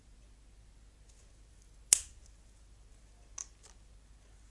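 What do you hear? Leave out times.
Handling noise from small objects being worked on a tabletop.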